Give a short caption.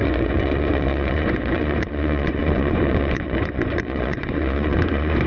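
Classic two-stroke scooter engine running steadily under way on a gravel road, mixed with wind and tyre noise.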